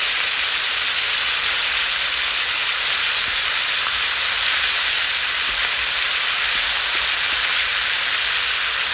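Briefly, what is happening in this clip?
Holy basil leaves rustling and snapping as they are plucked by hand into a woven basket.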